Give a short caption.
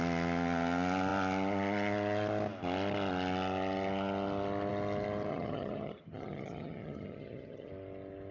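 Kawasaki KX250F single-cylinder four-stroke running through an Akrapovič exhaust with the dB killer insert removed.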